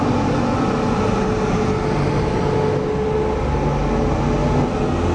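Electric power car of a TRA E1000 push-pull express train pulling out along the platform: a steady electric hum over the low rumble of the running gear.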